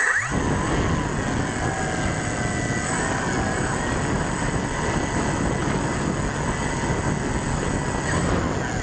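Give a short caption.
E-flite Timber RC plane's electric motor and propeller, heard close up from a camera on the plane's belly: after a quiet stretch broken by clicks and short bursts.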